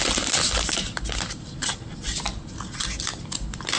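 Small clear plastic bags of spare drone propellers crinkling as they are handled, densest in the first second. After that come a few scattered light clicks and rustles as they are put down.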